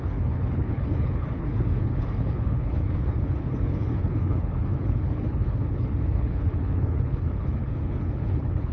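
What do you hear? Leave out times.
Road and engine noise inside a car cruising at highway speed.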